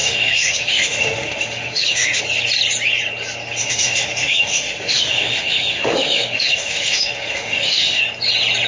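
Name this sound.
budgerigar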